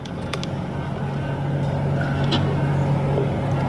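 Ride inside a moving vehicle: a steady low engine and road hum that grows a little louder after the first second.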